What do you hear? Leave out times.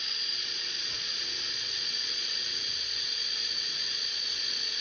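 Makita 18V cordless drill running steadily under load as it drills out a broken bolt in a lawn mower blade spindle.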